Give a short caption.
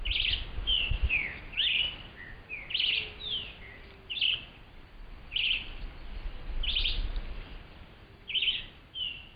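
Several birds chirping.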